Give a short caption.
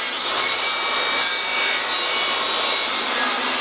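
Portable jobsite table saw running steadily while it cuts a sheet of plywood fed through it at an angle for a diagonal cut. The noise of the cut holds a faint steady whine from the blade.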